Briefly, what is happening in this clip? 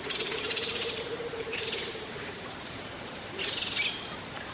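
Steady high-pitched insect drone, over repeated short scratching and rustling in dry leaves and soil as a nine-banded armadillo roots with its snout and claws.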